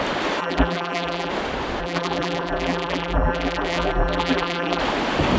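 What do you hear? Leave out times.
Rushing white water of a shallow river rapid heard from the cockpit of a kayak, with water splashing over the bow and low buffets of wind on the microphone.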